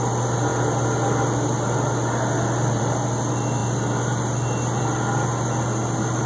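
Steady background noise with no distinct events: a constant low hum with a constant high-pitched drone above it.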